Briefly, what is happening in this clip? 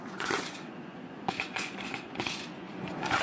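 Irregular sharp clicks and knocks, about a dozen, from a Nerf Rival blaster being handled and fired.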